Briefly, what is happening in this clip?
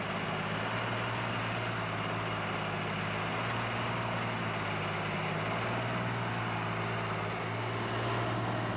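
Heavy diesel engines of a Fiat Hitachi crawler bulldozer pushing soil and a John Deere 8110 tractor pulling an earth scraper, running steadily under load.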